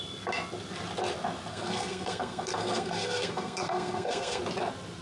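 Steel spoon stirring milk in a steel pot, scraping and clinking against the pot's sides and bottom in irregular strokes.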